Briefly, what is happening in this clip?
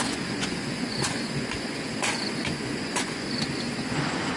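Insects chirring steadily in a high, even pulse.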